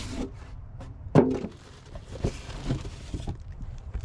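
Packaging being handled while a small vacuum pump is unboxed: the foam insert and cardboard box are knocked and scraped, with one sharp knock about one and a half seconds in. Then comes a stretch of crinkly rustling as the pump is lifted out in its plastic bag.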